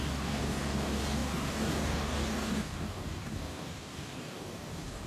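An engine running steadily under a loud rushing noise. It cuts off abruptly about three seconds in, leaving a quieter, steady rushing noise.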